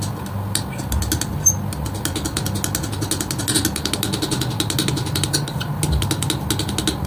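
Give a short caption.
Metal palette knife mixing and spreading thick acrylic paint on a board.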